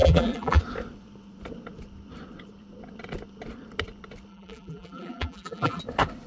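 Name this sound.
pliers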